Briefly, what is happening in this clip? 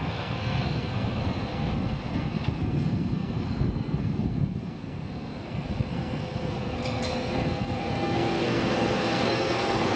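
Amtrak passenger train passing close by at speed, led by EMD F40PH diesel locomotives.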